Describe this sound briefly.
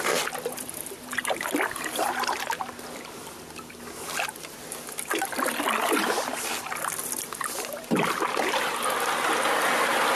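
Canoe paddling: a wooden paddle dipping and pulling at an uneven pace, with splashes and drips of water beside a cedar-strip canoe. Occasional sharp knocks break in.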